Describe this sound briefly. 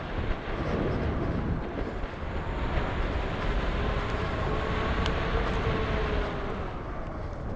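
Wind rushing and buffeting on a handlebar-mounted action camera's microphone while riding an e-bike.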